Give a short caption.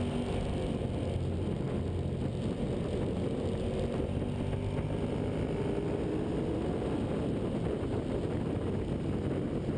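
Sport motorcycle engine at track speed, its pitch rising and falling several times as it accelerates and backs off through the corners, under a steady rush of wind on the bike-mounted microphone.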